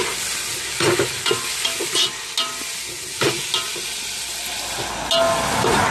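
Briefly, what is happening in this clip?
Onions frying in oil in an aluminium pot, with green onion and garlic paste just added.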